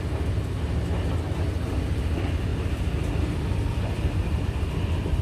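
Steady low rumble of a train running along the line, heard inside its driving cab.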